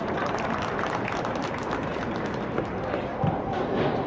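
Footballers shouting and calling on the pitch, with frequent short knocks, echoing in a large inflatable dome hall.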